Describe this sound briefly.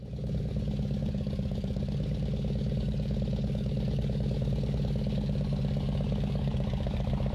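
Volkswagen Karmann Ghia's air-cooled flat-four engine idling steadily.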